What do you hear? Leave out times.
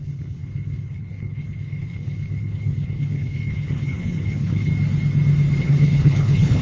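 Diesel locomotive hauling a passenger train approaches and passes.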